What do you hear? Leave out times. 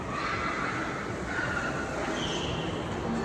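Go-karts running around an indoor track: a steady noise echoing through a large hall.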